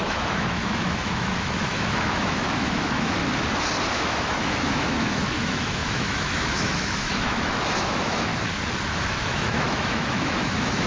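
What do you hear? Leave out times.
Wind rushing over a GoPro microphone as a skier runs straight down a hard-packed piste at up to about 76 km/h. Under it is the hiss and scrape of the skis on the snow. The sound is loud and steady.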